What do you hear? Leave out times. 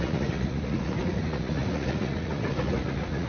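Empty covered hopper cars of a westbound BNSF unit grain train rolling steadily past close by, steel wheels running on the rails with a continuous low rumble.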